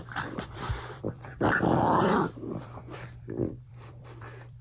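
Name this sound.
dog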